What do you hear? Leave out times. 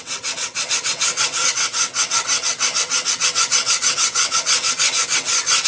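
Single-cut file draw-filing a metal bar held in a vise.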